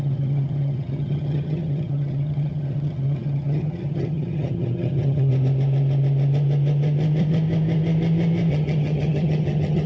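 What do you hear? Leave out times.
A Prostock pulling tractor's diesel engine at full power dragging the weight sled.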